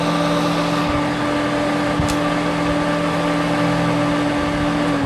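Corsair ML120 Pro magnetic-levitation 120 mm fan running below 900 rpm, giving a steady whistle over its airflow hiss, with a short click about one and a half seconds in. About four and a half seconds in, the whistle starts dropping in pitch as the fan slows. The whistle is a fault of this unit, which the owner takes for a warranty replacement.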